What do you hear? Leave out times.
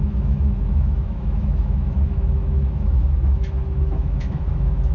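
Electric freight locomotive under way, a steady low rumble with a faint hum that drifts slightly in pitch, and a few faint ticks.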